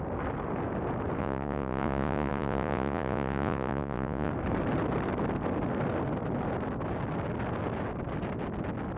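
Wind blowing across the camera microphone: a steady, loud rushing noise with no breaks.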